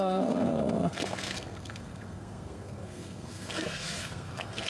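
A man's drawn-out exclamation at the start, then a hooked sheepshead splashing at the water's surface beside the boat in short bursts.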